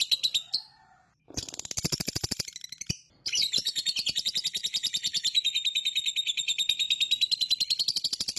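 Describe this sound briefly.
Fischer's lovebird singing its long 'ngekek' chatter.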